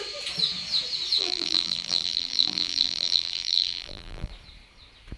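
Chickens: a dense chatter of quick, high chirps that stops suddenly about four seconds in, with a few lower clucks underneath.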